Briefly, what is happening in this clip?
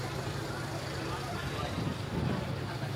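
Busy city street: traffic engines running steadily on the road, with passers-by talking nearby on the footpath.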